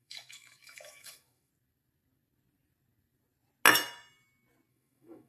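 Apple cider poured from a stainless steel measuring cup into a blender jar, splashing for about a second. About three and a half seconds in comes a sharp metallic clank with a short ring as the metal measuring cup is set down on the countertop, then a faint knock near the end.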